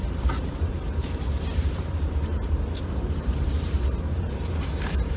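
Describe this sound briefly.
Steady low engine drone heard inside a car cabin, with a few faint clicks and rustles from a napkin and food containers.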